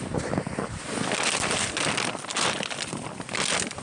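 Plastic bag liner crinkling as it is handled, in irregular rustles with louder bursts about one and a half seconds in and near the end.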